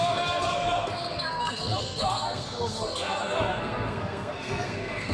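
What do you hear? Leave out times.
Live basketball game sounds in an echoing gym: a ball bouncing on the hardwood court, with players and spectators calling out throughout.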